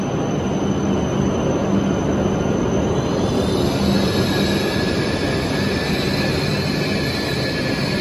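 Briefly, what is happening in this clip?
E7/W7 series Shinkansen pulling into a platform and braking: a whine that slowly falls in pitch as the train slows, over a high steady tone and growing running noise. A high brake squeal sets in late on as the train comes to a stop.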